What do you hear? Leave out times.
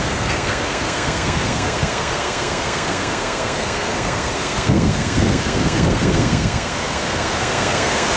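Strong, gusty storm wind rushing steadily through trees and hedges, with gusts buffeting the microphone in short low thumps a few times.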